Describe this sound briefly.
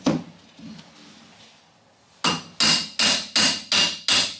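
Hammer driving a pry bar behind a baseboard to take it off.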